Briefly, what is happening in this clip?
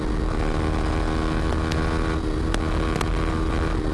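Yamaha R15M's 155 cc single-cylinder engine through an SC Project full-system exhaust, running hard under acceleration at highway speed. The exhaust note climbs steadily in pitch.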